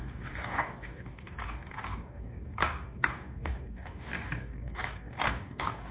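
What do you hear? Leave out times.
Plastic stretch wrap crinkling and crackling as it is sliced with a box cutter and pulled away by hand, in irregular sharp crackles.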